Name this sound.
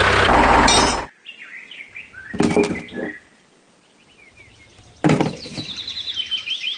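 small motor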